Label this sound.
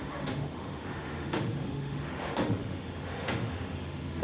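clicks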